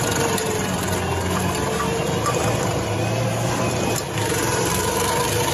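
Rayco RG80 stump grinder running under load, its cutter wheel grinding into an oak stump. A steady engine drone whose pitch wavers slightly as the wheel bites, with a few sharp clicks.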